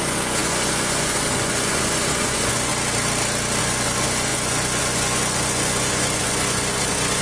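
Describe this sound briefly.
The 15-horsepower petrol engine of a homemade band sawmill runs under load as the band blade cuts through a large log.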